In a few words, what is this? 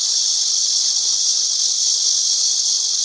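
cicada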